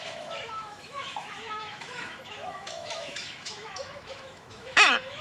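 Male red-sided Eclectus parrot giving one loud, harsh squawk near the end that falls in pitch, over faint chattering sounds.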